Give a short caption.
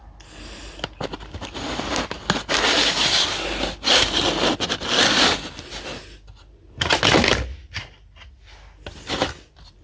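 Food packaging being handled and torn open.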